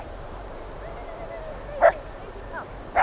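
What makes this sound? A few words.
dog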